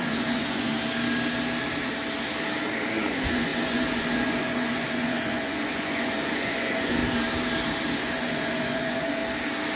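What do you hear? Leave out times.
Shark upright vacuum cleaner running steadily as it is pushed back and forth over a thick shag rug, a continuous motor whine and rushing airflow, with a lower hum that comes and goes and a few faint knocks.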